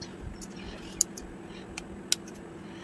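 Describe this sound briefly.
Lego bricks clicking and rattling as the parts of a brick-built triceratops are handled and its head section is pressed onto the body.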